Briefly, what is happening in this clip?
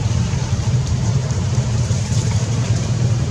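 Steady low rumble of background noise.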